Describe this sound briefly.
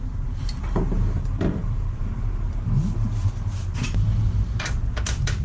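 Scattered light clicks and knocks as an air-oil separator canister is held and shifted against its metal mounting bracket, over a steady low rumble.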